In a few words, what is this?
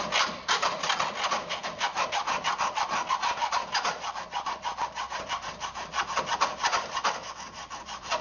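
hacksaw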